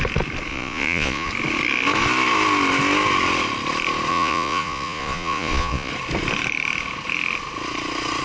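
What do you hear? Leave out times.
Yamaha dirt bike engine running and revving with the throttle while riding a rough trail, with occasional knocks and rattles from the bike over bumps.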